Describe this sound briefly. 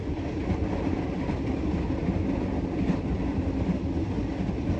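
Rear carriage of a Thai passenger train rolling along the track, with a steady rumble of wheels on rail.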